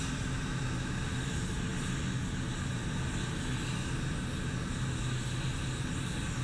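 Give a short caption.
SATAjet 5500 gravity-feed spray gun hissing steadily as it sprays clear coat at 30 psi with fluid and fan wide open, over a steady low hum of the spray booth's air.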